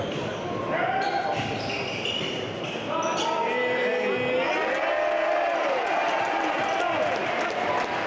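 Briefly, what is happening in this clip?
A basketball being dribbled on a hardwood gym floor under the constant chatter and shouting of a packed crowd in a large echoing hall.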